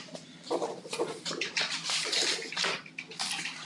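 Sheets of paper rustling and being shuffled on a table, coming and going unevenly, over a low steady hum.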